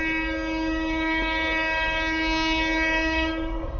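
Indian Railways locomotive horn sounding one long, steady multi-tone blast from an approaching train, cutting off just before the end.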